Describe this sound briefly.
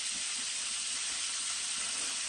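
Breaded chicken thighs deep-frying in a pan crowded with hot oil: a steady sizzle.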